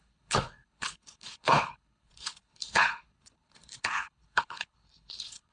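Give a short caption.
Food-prep sounds on a wooden cutting board. A few scattered knocks.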